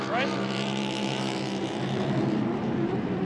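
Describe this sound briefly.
Racing UTV engines running hard and revving up and down, their pitch rising and falling with the throttle.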